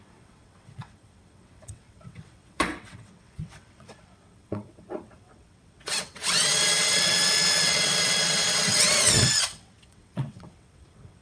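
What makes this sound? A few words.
drill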